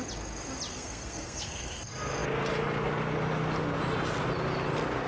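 Insects chirping with a steady high buzz for about two seconds, then an abrupt change to steady street traffic noise with a low engine hum.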